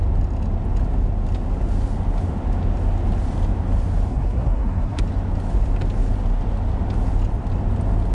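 Car driving steadily through a road tunnel, heard from inside the cabin: a steady low rumble of engine and tyre noise.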